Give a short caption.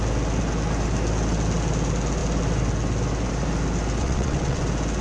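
Engine of an outrigger bangka boat running steadily under way, a constant drone over the rushing of wind and water.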